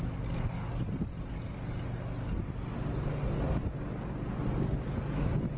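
Single-engine Cessna's piston engine and propeller running at low taxi power, a steady drone.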